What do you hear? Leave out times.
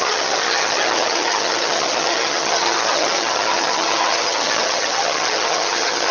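Water from an indoor rock waterfall fountain splashing and trickling steadily over the stones into its pool, a continuous even rush.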